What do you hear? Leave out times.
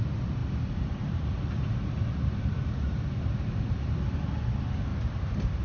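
Subway train running, heard from inside a crowded car: a steady low rumble with passengers' voices faint beneath it.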